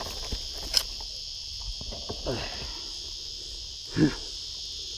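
A steady high-pitched insect chorus, with light clicks and rustles of footsteps through dry grass. About two-thirds of the way through and again near the end come two short, louder sounds with a bending pitch, like brief voice sounds.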